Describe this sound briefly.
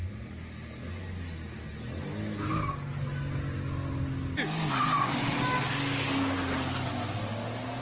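Maruti Suzuki Wagon R engine, running on petrol, revving hard as the car accelerates from a standing start in a drag race, its pitch climbing in steps through the gears, heard from inside the cabin.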